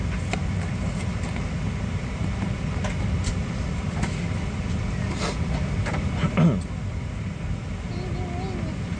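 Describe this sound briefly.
Steady low rumble inside the cabin of a Boeing 737-700 on the ground, with faint murmuring voices of other passengers.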